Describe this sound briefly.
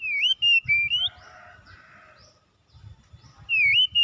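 Oriental magpie-robin singing.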